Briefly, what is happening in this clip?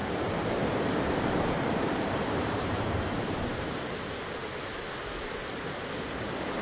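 Thunderstorm ambience.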